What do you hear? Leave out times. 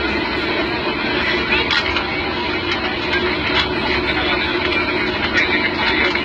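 Steady jet engine and airflow noise heard inside an Air India airliner's cabin on final approach, with a few short clicks.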